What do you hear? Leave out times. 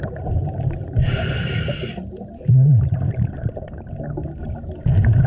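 Scuba diver breathing through a regulator, heard through an underwater camera.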